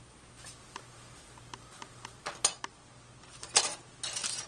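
Plastic model-kit parts being handled on a workbench: scattered light clicks, one sharper click about halfway through, and two short rustling scrapes near the end.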